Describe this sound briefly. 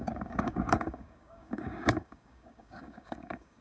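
Handling noise from a phone tripod being lengthened and adjusted: clicks, knocks and scraping.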